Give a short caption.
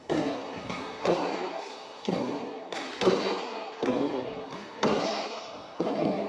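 A hard rugby fives ball struck by gloved hands and smacking off the walls and wooden floor of an enclosed four-wall court.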